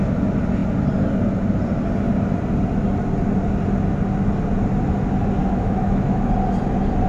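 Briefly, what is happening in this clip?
Doha Metro train running between stations, heard from inside the passenger car: a steady noise of wheels and motors with a constant low hum.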